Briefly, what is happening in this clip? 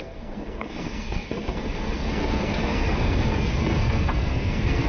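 Mountain bike rattling and clattering over a rough trail.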